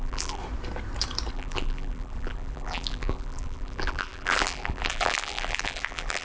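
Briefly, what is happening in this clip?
Close-miked chewing of soft pastry, with many small wet clicks and lip smacks.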